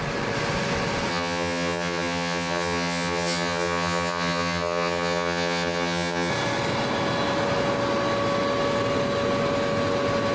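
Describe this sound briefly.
Atlas Copco GX11 15 hp rotary screw air compressor running steadily, a constant whine over a loud mechanical hum, as it builds tank pressure toward its cut-out of about 130 psi.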